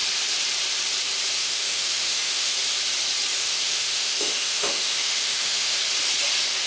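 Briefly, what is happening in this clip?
Chicken wings and tenders frying in hot oil in a cast iron skillet: a steady, even sizzle with a few faint brief clicks.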